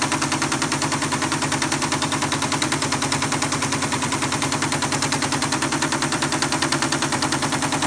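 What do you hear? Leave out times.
ASR-33 Teletype paper tape reader clattering rapidly and evenly over a steady motor hum as it reads punched paper tape, loading Microsoft BASIC 1.0 into an Altair 8800.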